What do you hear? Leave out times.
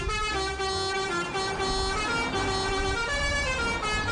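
A tune played in a brassy, horn-like tone, note after note, over a steady low beat.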